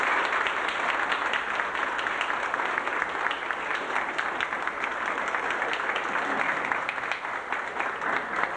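Audience applauding: dense hand-clapping from many people that thins out toward the end.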